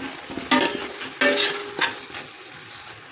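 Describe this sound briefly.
Chicken pieces being stirred in oil in a stainless steel pot.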